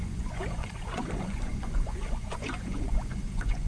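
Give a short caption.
Steady low rumble aboard a small fishing boat.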